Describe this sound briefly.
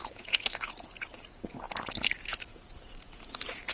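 Close-miked bites and chewing of a pink-glazed, sprinkle-topped doughnut, with soft crunches and many small sharp mouth clicks and crackles, several bites in succession.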